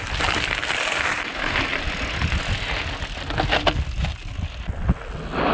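Mountain bike riding over a rocky dirt trail: tyres crunching on gravel and grit, with small rattles and knocks from the bike. The sound changes abruptly about five seconds in.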